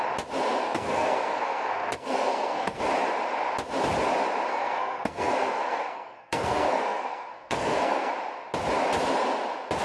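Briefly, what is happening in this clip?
Steady ventilation hum with a few clicks of gun handling.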